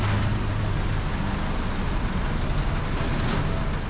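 Flatbed tow truck's engine running steadily, a low rumble, with street traffic around it.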